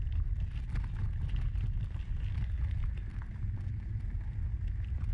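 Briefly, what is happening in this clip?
Bicycle rolling along a gravel trail: wind buffeting the microphone as a steady low rumble, with scattered clicks and crunches from the tyres on the gravel.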